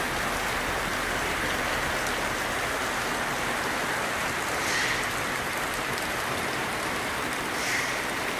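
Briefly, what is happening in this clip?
Steady rain falling on a multiwall (alveolar) polycarbonate roof, heard from beneath as an even hiss of drops.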